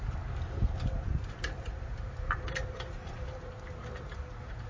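Scattered light metallic clicks and taps as wheel bolts are turned in by hand through an alloy wheel onto a wheel spacer, over a low rumble.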